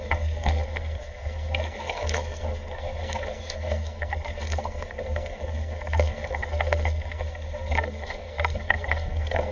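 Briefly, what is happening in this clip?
Mountain bike ridden over a rough grassy trail, heard from a handlebar-mounted camera.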